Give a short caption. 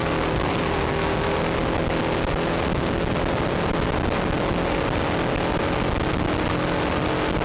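Go-kart engine heard from on board the kart, running hard, its pitch climbing on the straights and dropping back into the corners, over and over.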